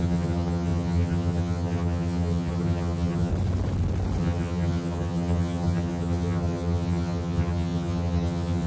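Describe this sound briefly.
Motor vehicle on the move: a steady engine drone with tyre and wind noise.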